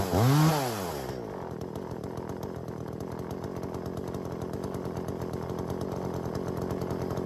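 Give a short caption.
Echo CS-400 two-stroke chainsaw just started on regular 89-octane gas mixed with two-stroke oil. It gives a couple of quick revs and settles to a lower running speed.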